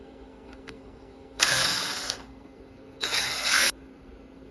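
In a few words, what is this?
impact driver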